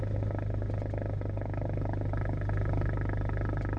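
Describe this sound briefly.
Cessna 172's piston engine and propeller running at low taxi power, heard from inside the cockpit: a steady low drone whose pitch shifts slightly a few times as the throttle is adjusted.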